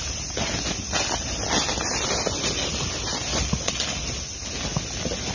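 Footsteps crunching on dry leaf litter, a few scattered steps, over a steady high-pitched hiss of jungle ambience.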